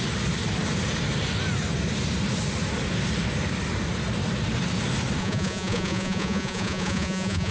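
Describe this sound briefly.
Drag racing vehicles running at the starting line.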